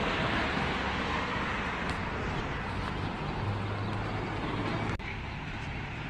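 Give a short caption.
A motor vehicle passing on the street.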